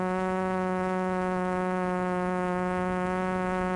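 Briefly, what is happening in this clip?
Electric motors and propellers of a small camera drone, heard from the GoPro riding on it.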